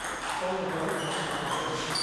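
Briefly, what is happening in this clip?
Table tennis rallies: the plastic ball clicking off the paddles and bouncing on the table in quick back-and-forth exchanges.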